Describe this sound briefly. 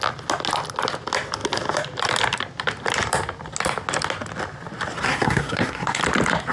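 Clear plastic blister packaging of an action figure crinkling and crackling as it is handled, in quick irregular crackles.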